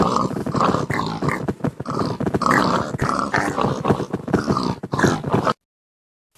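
Pigs grunting and oinking in a fast, continuous run of short calls, cutting off abruptly about six seconds in.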